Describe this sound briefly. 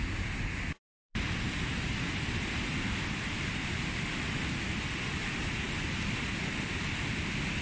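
Floodwater of a swollen river rushing through whitewater rapids and pouring over a weir: a loud, steady, even rushing of churning water.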